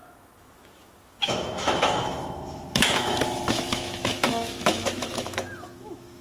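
BMX pegs grinding down a metal stair handrail, starting suddenly about one and a half seconds in, the rail ringing with several steady tones. A hard landing about a second and a half later, after which the rail keeps ringing under scattered clicks and rattles.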